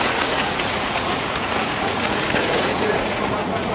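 Bicycle tyres rolling over a dirt and gravel track: a steady hiss scattered with small clicks from grit under the wheels.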